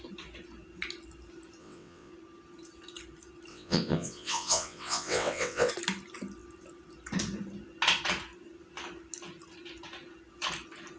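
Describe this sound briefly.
Close-miked wet eating sounds of chicken biryani.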